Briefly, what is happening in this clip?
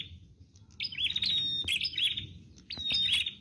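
Bar-winged prinia (prenjak) calling: quick bursts of sharp, high chirping notes repeated phrase after phrase with short gaps, over a steady low background rumble.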